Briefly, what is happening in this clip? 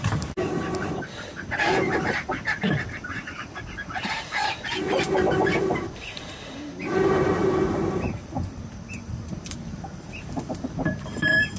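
Wood fire crackling under a pot on an iron trivet, with sharp pops and knocks of sticks at intervals.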